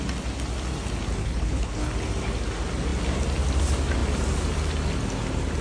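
Pork pieces deep-frying in woks of hot oil, a steady dense sizzle over a low rumble.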